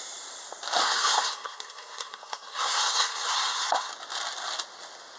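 Pin-box packaging and pin cards being handled, crinkling and rustling in two short spells, with one sharp click about four seconds in.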